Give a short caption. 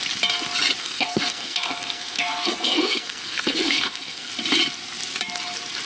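Sliced onions sizzling in hot oil in a metal pot, stirred with a metal ladle that clinks and scrapes against the pot's sides again and again.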